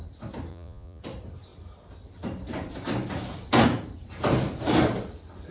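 Knocks and scrapes of things being handled. There are light clicks at first, then three louder scrapes or knocks about four to five seconds in.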